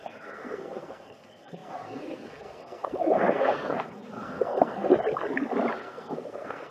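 Canoe paddles stroking through creek water, swishing and splashing, louder from about three seconds in, with a few sharp knocks.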